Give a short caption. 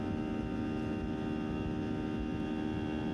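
Airbus A320's twin jet engines heard from inside the cabin during the takeoff roll.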